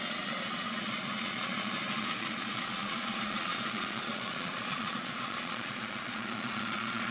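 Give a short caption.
Radio-controlled scale Mil Mi-8 model helicopter running, a steady whine of its drive and rotor as it lifts off and flies.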